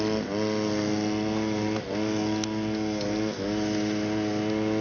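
A steady motor-like hum holding one constant pitch, with brief dips in pitch about three times.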